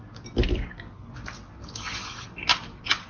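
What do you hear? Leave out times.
Teeth biting and crunching into a block of ice coated in passion-fruit pulp.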